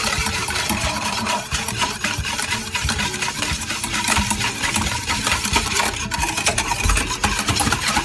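Wire balloon whisk beating a thin milk, egg and sugar mixture in a stainless steel pot, its wires rapidly clicking and scraping against the metal. The uncooked pastry-cream base is being whisked smooth.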